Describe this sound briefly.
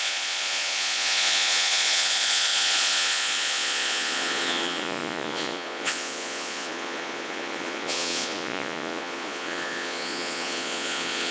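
CNC router's high-speed spindle running and cutting into a panel.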